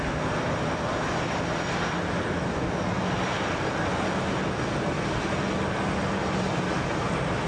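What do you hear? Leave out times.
Lockheed C-5 Galaxy's four turbofan engines droning as the transport jet flies low on approach with its landing gear down. A steady rumbling roar with a low hum that wavers and rises a little in pitch.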